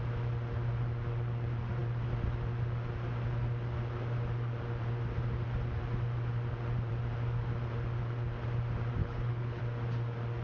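Drone propellers humming steadily with wind rushing over them: a constant low hum with a few fainter higher tones, under an even windy hiss.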